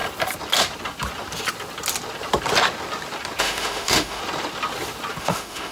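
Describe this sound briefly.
Paper and craft tools being handled on a tabletop.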